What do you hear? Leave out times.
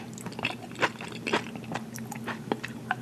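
Close-miked chewing of fresh mozzarella and tomato slices dressed with balsamic, many small wet mouth clicks.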